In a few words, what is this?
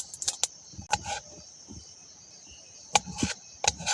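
knife chopping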